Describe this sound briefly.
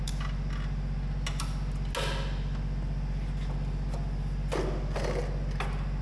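Scattered clicks and knocks of the garden tractor's seat and fittings being handled as the seat is tipped up.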